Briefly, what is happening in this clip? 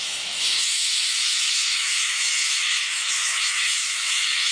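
Steam locomotive blowing off steam in a long, loud hiss, broken by a few brief gaps.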